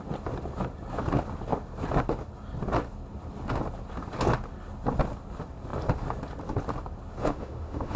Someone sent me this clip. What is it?
Sound effects > Objects / House appliances
CLOTHFlp-Blue Snowball Microphone, CU Flag, Large, Flapping Nicholas Judy TDC
A large flag flapping.
foley, flap